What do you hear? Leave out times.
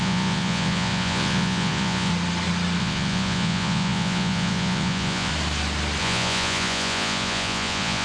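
Boat engine running steadily at cruising speed.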